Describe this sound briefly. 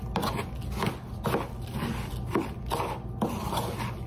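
Metal spoon stirring buttered cracker crumbs in a bowl.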